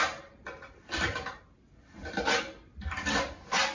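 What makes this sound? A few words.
trowel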